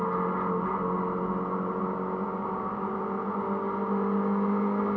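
Mini Cooper S (R53) supercharged four-cylinder engine under load, holding a steady pitch with a slight rise, heard from inside the car.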